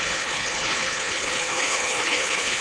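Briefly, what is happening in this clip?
Small Hitachi 125 mm angle grinder with a thin, worn cut-off disc cutting through a thick steel bar held in a vise. The motor runs continuously while the disc grinds into the metal, and its whine sags and wavers in pitch as the load on the disc changes.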